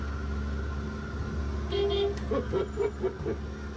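Horn button on a kiddie-ride car's dashboard being pressed: one toot about two seconds in, then a quick string of short honks, over a steady low hum.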